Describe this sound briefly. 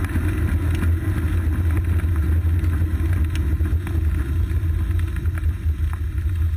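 Steady, loud low rumble of wind buffeting and road noise on a seat-post-mounted GoPro on a road bike riding along.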